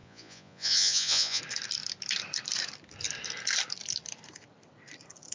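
Foil wrapper of a trading-card pack crinkling and tearing as it is ripped open by hand, in several short bursts over about three seconds, followed by a few faint rustles.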